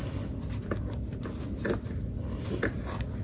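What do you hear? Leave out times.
Fabric pieces being handled and lined up by hand: soft, faint rustling of cloth with scattered light clicks and taps.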